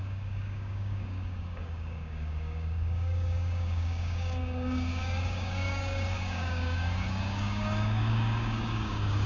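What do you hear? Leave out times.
Caterpillar 950H wheel loader's diesel engine running as the loader drives up close and past, the engine note rising and falling. A faint high whine climbs as the loader nears.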